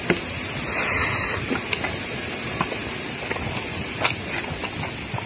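Mukbang eating sounds of a person eating rice and curry by hand: scattered soft clicks of chewing and of fingers gathering rice on a plate. A brief hiss of noise comes about half a second in.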